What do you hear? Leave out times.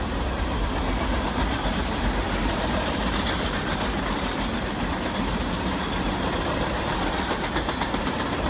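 Cars of a Union Pacific manifest freight train rolling past.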